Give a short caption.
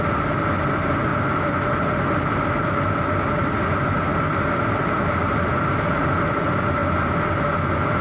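Airliner cabin noise in flight, heard from a window seat: the steady, unbroken rush of the jet engines and airflow, with a constant hum of two steady tones in it.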